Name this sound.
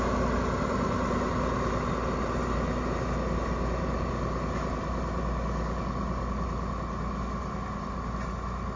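diesel locomotive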